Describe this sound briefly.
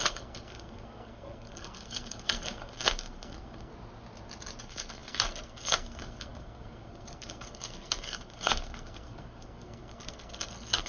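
Trading card pack wrappers being torn open and crinkled, in short, scattered rips and crackles.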